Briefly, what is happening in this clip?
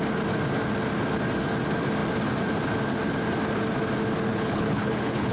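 Heavy diesel engine running steadily with a constant hum.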